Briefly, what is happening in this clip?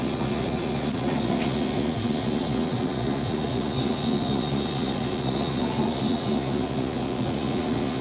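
Electric hair clipper running with a steady hum.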